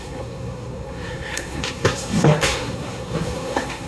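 A few short knocks and one louder thud about two and a half seconds in, over a faint steady hum.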